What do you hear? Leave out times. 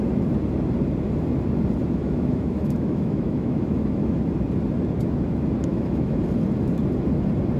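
Steady roar of an airliner's jet engines and rushing air, heard inside the passenger cabin in flight.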